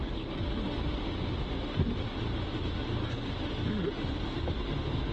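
Dirt bike engine running unevenly in deep mud, with a few short revs. A short knock about two seconds in.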